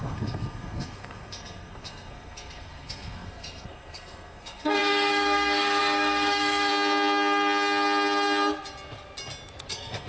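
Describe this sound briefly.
Chicago and North Western F7A diesel locomotive's multi-chime air horn sounding the grade-crossing pattern: long, long, short, long.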